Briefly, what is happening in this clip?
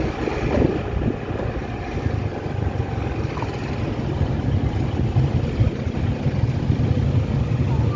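Street traffic noise with wind rumbling on the microphone while moving along the road.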